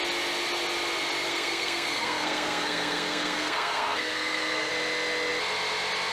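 Corded orbital jigsaw cutting through a laminated birch-strip glulam board, its motor running steadily with the blade's pitch stepping up and down a few times as the load changes along the curve.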